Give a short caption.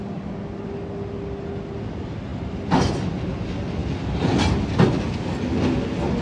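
ED4M electric multiple unit pulling out along the platform and gathering speed.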